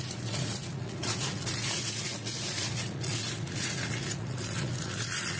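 Metallic foil wrapping paper crinkling and crackling as hands crumple and press it around a chocolate Easter egg shell, in quick irregular crackles over a steady low hum.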